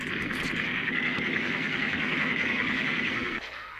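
A cowbell hanging from a cow's neck clanging rapidly and without a break. It cuts off suddenly near the end.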